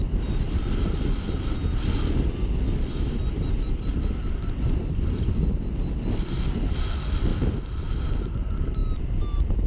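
Airflow rushing over the microphone of a paraglider in flight: a loud, steady wind rumble.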